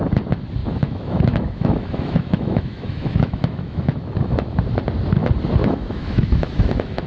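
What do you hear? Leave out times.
Fireworks display.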